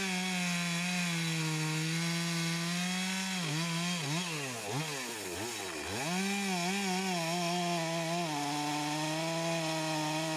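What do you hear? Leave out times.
Stihl MS 462 two-stroke chainsaw running at high revs while cutting through a thick walnut trunk. The engine pitch drops and climbs again several times.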